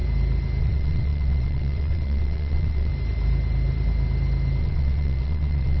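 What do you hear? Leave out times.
Cessna 182 Skylane's piston engine running at low taxi power, a steady low drone heard in the cockpit.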